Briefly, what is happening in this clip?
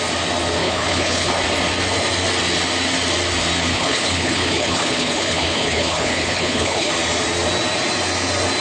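Electric random orbital sander running steadily, its 60-grit paper rough-sanding a shaped wooden oar, while a shop vacuum hosed to the sander draws off the dust.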